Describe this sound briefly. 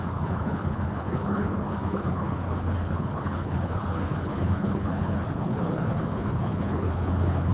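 Cars idling and moving slowly past close by, over a steady low hum.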